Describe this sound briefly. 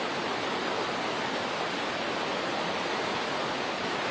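Steady, even rushing noise that does not change, like a stream or waterfall.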